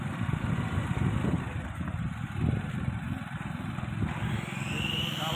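Motorcycle engine running as the bike rides along a street. About four and a half seconds in, a high tone rises in pitch and then holds.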